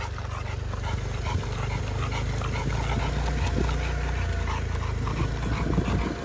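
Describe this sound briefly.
A large bully-breed dog panting hard as it trots on a leash, a quick, rhythmic breathing, over a steady low rumble.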